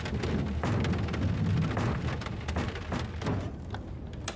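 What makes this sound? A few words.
window taps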